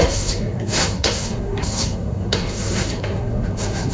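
A stick of chalk scratching on a chalkboard surface as a word is written, in a series of short scraping strokes.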